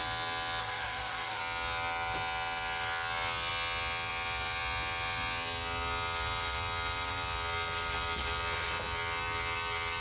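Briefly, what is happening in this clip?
Electric hair clippers running with a steady buzz as they cut short hair on the side of the head and the nape.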